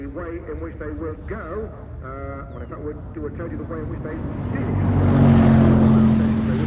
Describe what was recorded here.
World Superbikes 2003 ... Qualifying ... part two ... one point stereo mic to minidisk ...